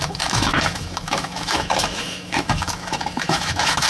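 Cardboard hockey card box and its foil packs being handled: irregular light knocks, taps and rustles as the box is turned over and the packs are pulled out.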